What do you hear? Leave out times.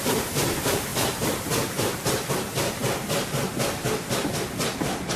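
USA S160 2-8-0 steam locomotive working a train away.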